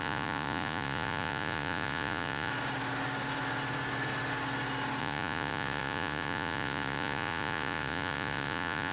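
T-150K tractor's diesel engine running steadily under way, heard from inside the cab as an even, unchanging drone.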